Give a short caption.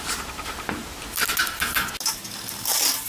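Handling noise from metal track parts.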